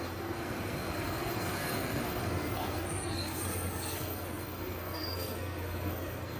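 A steady low rumble with a hiss of background noise, with no clear single event.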